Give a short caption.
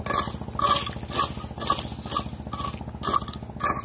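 Metal detector signalling targets as it is swept over the ground: short beeps at irregular intervals.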